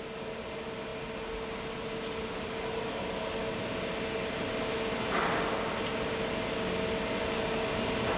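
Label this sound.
machine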